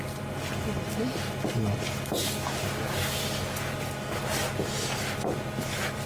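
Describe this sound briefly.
Hands working a sticky yeast dough in a plastic tub: faint scattered soft knocks and rustles over a low steady room hum.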